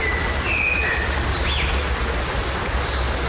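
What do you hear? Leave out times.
Water splashing steadily over a small rocky cascade in a stream.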